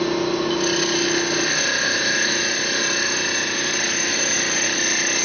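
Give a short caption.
Mustang MT5025 mini CNC wood lathe running with a steady motor hum.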